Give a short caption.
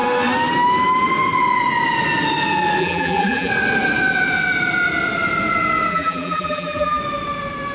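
2018 Seagrave Marauder fire engine pulling out.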